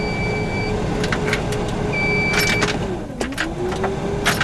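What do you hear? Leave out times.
Massey Ferguson 4345 tractor's ignition switched on without the engine cranking, because the tractor is in gear.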